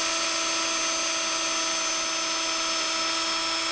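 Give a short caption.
DeWalt 20V cordless drill spinning a foam polishing pad against a headlight lens, buffing in the polish after sanding; the motor runs at a steady speed with an even whine.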